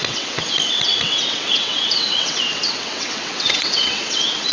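Caterpillar droppings (frass) falling from the tree canopy and ticking on the leaves in scattered, irregular clicks that sound like light rain. A small bird sings a run of short, high, falling notes over them.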